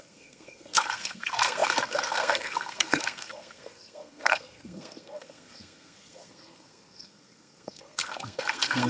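Hands splashing and sloshing through shallow muddy water while groping for fish: a run of splashes about a second in, a single sharp splash near the middle, and another run of splashing near the end.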